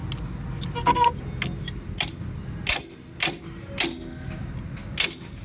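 Hard objects knocking or clicking together as they are handled: a brief ringing clang about half a second in, then five sharp knocks spaced irregularly over the next three seconds.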